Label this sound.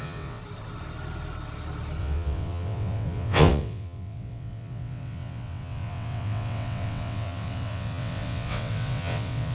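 car engine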